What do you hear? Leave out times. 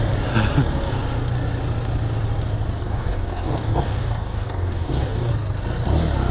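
Spark SP200R-28 motorcycle's 198 cc four-stroke engine pulling the bike along a rough dirt trail, its revs rising and falling with the throttle. Frequent small knocks and clatter come through over the engine note.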